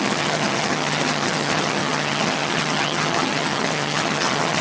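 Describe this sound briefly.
Heavy downpour pouring steadily, an even rushing hiss of rain, with a few faint ticks of drops striking nearby surfaces.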